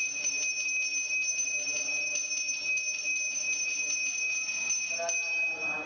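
Puja hand bell (ghanta) rung rapidly and without pause, giving one bright, high, sustained ring with quick strokes through it.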